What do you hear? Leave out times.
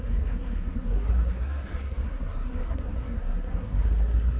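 Street traffic: a steady buzzing drone over a deep rumble that swells and fades.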